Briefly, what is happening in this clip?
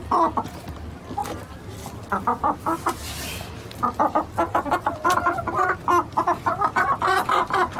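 Giriraja hens clucking in several runs of rapid, repeated clucks.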